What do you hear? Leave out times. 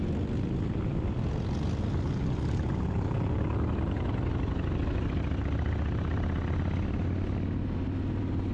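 Motorcycle engine running steadily at cruising speed, with wind rushing over the microphone.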